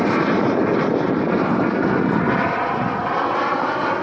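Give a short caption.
Jetcat 160 model gas-turbine engine of a radio-controlled Hawk jet in flight: a steady jet whine with rushing noise.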